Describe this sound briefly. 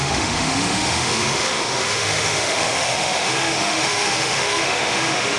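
Engine of a Farmall 1206 light modified pulling tractor revving up at the launch and held at high revs under load through the pull, its pitch wavering.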